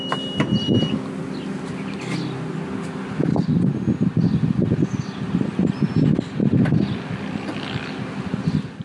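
Power tailgate of a 2013 Acura RDX in operation: a short high beep at the start, then a steady motor hum as the gate moves. Several knocks and thumps come in the middle, and the sound cuts off just before the end.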